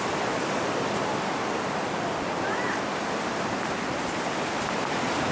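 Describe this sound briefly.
Steady, even rushing noise with no pitch.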